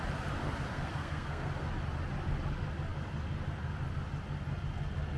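Steady street traffic with a constant low engine hum under the noise of passing vehicles.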